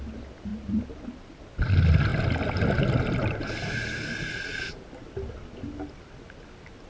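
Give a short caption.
A scuba diver breathing through a regulator underwater.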